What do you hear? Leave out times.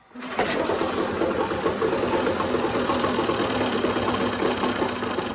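Old two-stroke outboard motor.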